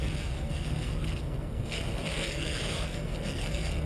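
Steady low rumble with a soft hiss: wind buffeting the microphone of a body-worn camera.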